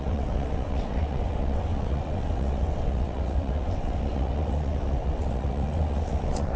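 Chicago 'L' subway train running through a tunnel, heard from inside the front car: a steady, deep rumble of wheels on rail and traction gear, with a few sharp clicks near the end.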